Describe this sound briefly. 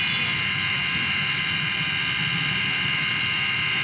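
Electric blender motor blending a full jar of banana milkshake.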